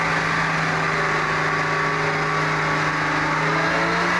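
The rear-mounted Hino diesel engine of a bus, running steadily at raised revs just after a hard start, its pitch beginning to fall right at the end.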